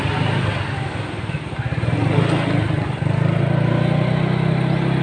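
Small motorcycle engine running steadily. Its note eases off about one and a half seconds in and picks up again past the middle.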